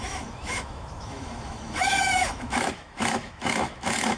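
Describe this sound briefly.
A crow cawing.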